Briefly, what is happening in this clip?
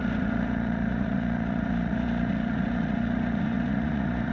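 BMW R1200 motorcycle's flat-twin boxer engine running at a steady speed on the road.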